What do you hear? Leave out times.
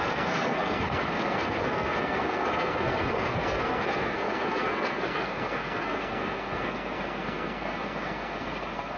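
A locomotive-hauled train of passenger coaches rolling along, its wheels clattering over rail joints.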